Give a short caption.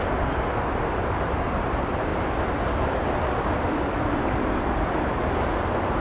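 Steady outdoor background rumble with no rise or fall, and two brief bird calls.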